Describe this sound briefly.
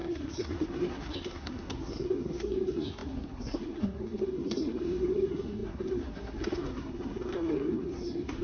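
Racing pigeons cooing without a break, several birds' coos overlapping, with short high chirps scattered throughout.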